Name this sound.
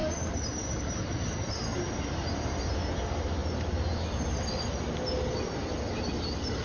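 passenger train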